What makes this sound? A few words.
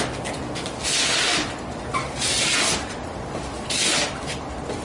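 boot scuffs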